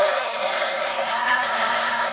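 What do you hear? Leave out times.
Battery-powered handheld strapping tool tensioning a plastic strap around a bale, its motor whining and slowing as the strap tightens.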